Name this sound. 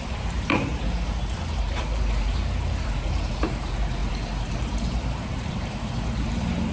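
doorbell parts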